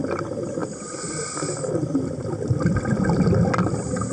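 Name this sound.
scuba bubbles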